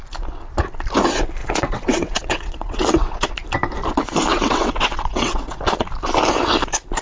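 Close-miked eating of a braised spicy chicken head: wet sucking, lip-smacking and chewing, with many quick clicks and smacks one after another.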